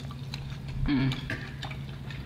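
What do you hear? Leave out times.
Close-miked chewing and mouth sounds of people eating grilled suya meat and jollof rice, with small scattered clicks over a steady low hum.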